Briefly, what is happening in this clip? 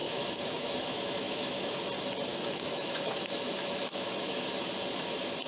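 Steady cabin noise inside an Embraer ERJ 195 airliner taxiing: its turbofans at low power and the cabin air conditioning give an even hum with several constant tones.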